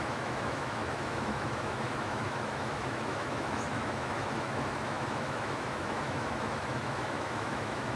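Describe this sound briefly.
Steady rain falling on garden foliage, an even hiss that does not let up.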